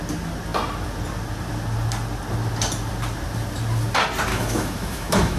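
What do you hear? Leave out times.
Scattered knocks and clacks of ice hockey players' gear as they come in on skates: blades on the floor, sticks and equipment being set down.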